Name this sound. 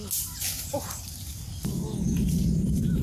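goose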